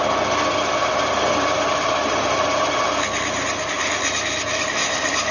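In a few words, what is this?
band saw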